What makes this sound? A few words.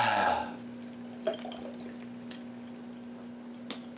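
sigh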